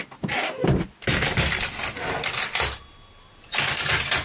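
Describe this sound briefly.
Dishes, glasses and pots clinking and knocking as they are lifted out of dishwasher racks and put away.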